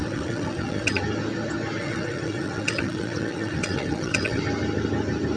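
Five sharp clicks at irregular intervals, one to two seconds apart, as the buttons of a handheld OBD code reader are pressed, over a steady low hum.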